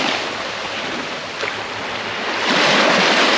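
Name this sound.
waves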